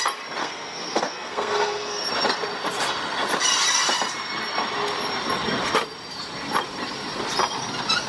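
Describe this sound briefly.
Passing train of railroad cars, steel wheels squealing on the rails in high tones that come and go, over frequent clicks and clacks from the running gear and rail joints.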